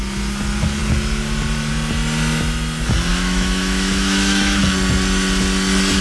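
Car engine running hard at speed, with road and wind rush over it; its pitch steps up about three seconds in, as if revving higher.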